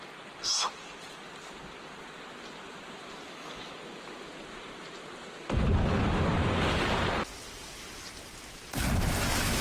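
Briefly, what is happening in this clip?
A person plunging into cold flooded-quarry water: two loud rushes of splashing water.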